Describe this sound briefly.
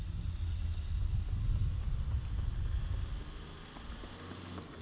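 Heavy wind rumble on the microphone along with quick, even footfalls of running shoes on an asphalt road during an uphill sprint.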